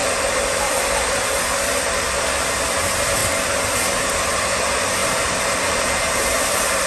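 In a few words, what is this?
background noise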